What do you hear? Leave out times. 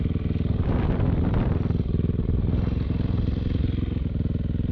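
2006 Honda CRF450R single-cylinder four-stroke on an FMF full exhaust being ridden, with wind rushing over the microphone.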